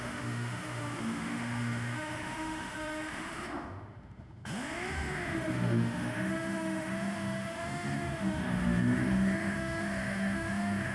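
Pneumatic sander running against a bare steel panel with a steady whine. About three and a half seconds in it is let off and winds down, then it starts again and spins back up.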